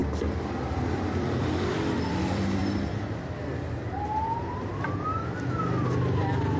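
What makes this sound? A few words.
siren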